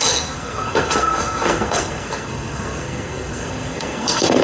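Sharp clicks and knocks of hands handling a brass A/C manifold gauge set and its hoses: a loud click just after the start, a few lighter ones about one and two seconds in, and a short cluster of knocks near the end.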